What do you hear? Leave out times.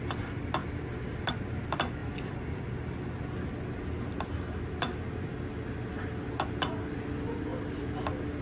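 Wooden chopsticks and tableware clicking and clinking against porcelain dishes, about a dozen short sharp knocks at irregular intervals, over a steady low room hum.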